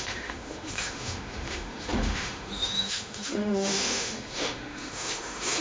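Sugarcane stalks being bitten, stripped and chewed: repeated crunching and ripping of the tough fibrous cane, with a sharp crack about two seconds in.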